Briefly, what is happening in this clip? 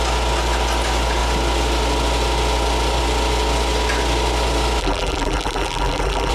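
Window air conditioner running with a steady hum, and a few faint clicks over it.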